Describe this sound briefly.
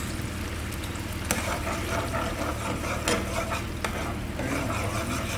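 Sauce sizzling and simmering in a frying pan while a plastic spoon stirs it, knocking against the pan a few times.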